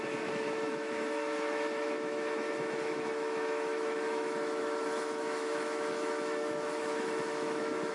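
Steam traction engine's whistle blowing one long steady blast that cuts off near the end.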